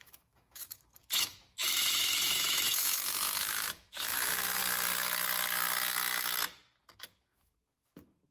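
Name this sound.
power drill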